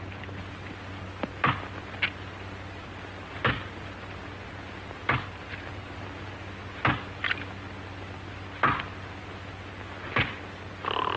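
Steel axe chopping into a tree trunk: seven sharp, ringing chops, about one every two seconds. Near the end a short pitched sound lasts about a second, all over a steady low hum.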